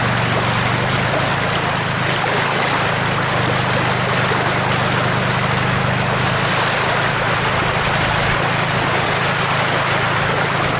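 Small waves washing onto a sandy lake shore in the wind, the wash swelling and easing every couple of seconds, over a steady low hum.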